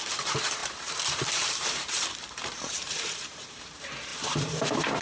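Paper and packaging rustling and crinkling as items are handled and sorted, with a few light taps; a short hummed murmur of voice near the end.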